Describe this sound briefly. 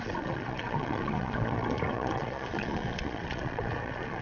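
Underwater ambience picked up by a camera in its waterproof housing: a steady muffled wash of water with many faint scattered clicks.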